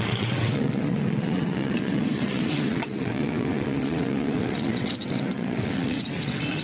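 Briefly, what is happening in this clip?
Peanuts in their shells being stirred and scooped through hot sand in a large metal kadai with a perforated metal ladle: a steady scraping, rattling rustle, with a few light knocks of the ladle against the pan, over a constant low rumble.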